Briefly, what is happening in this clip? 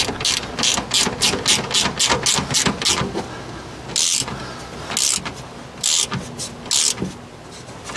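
Ratcheting wrench clicking as bolts are run down into threaded inserts.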